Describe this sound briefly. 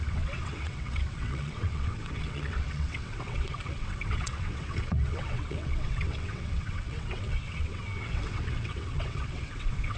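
Water sloshing against the plastic hull of a sit-on-top kayak under way.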